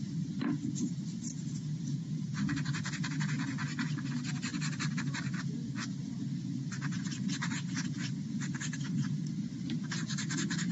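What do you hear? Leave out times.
Quick, short shading strokes of a pencil scratching on paper, coming in bursts with brief pauses, as the spirals of a Zentangle are shaded.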